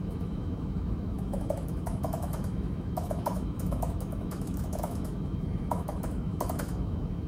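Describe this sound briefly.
Typing on an iPad keyboard: irregular keystroke clicks at a steady working pace, over a steady low background rumble.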